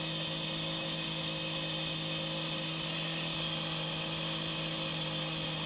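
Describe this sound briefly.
Two-stroke gas cut-off saw running at a steady high speed as it cuts a marble paver.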